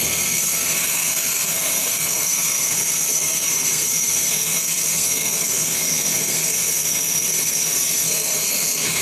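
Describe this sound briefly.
Band sawmill running and ripping a teak log into planks: a steady, high-pitched machine whine mixed with the hiss of the blade cutting wood.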